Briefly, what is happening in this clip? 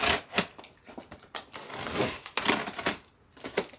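Cardboard box and packaging being rummaged through, rustling and crackling in irregular bursts with small clicks and knocks.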